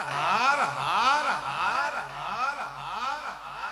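A male folk singer's voice in a long wordless melismatic run, swooping up and down in pitch about twice a second over a steady low drone, growing quieter toward the end.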